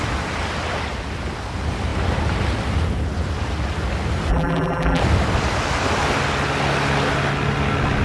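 Sea water rushing and waves washing, a steady noisy wash that grows slowly louder. Low steady tones fade in under it from about six seconds in.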